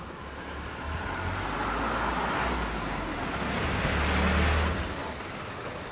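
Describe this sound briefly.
A motor vehicle driving past on a street.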